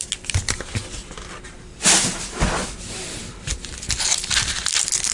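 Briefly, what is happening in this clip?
Foil trading-card packs crinkling in irregular bursts as they are pulled from an opened cardboard hobby box and handled, with a few sharp clicks along the way.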